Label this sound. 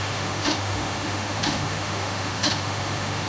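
clock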